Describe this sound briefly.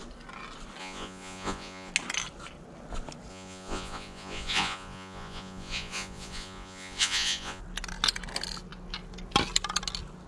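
Knocks, clinks and scrapes of things being rummaged through and moved about.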